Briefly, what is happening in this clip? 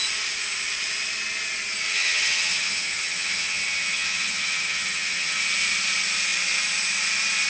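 Walkera QR X350 Pro quadcopter's motors and propellers running with a steady high whine, with a few short high beeps from its battery alarm, which signals the pack has sagged to 10.7 V under load.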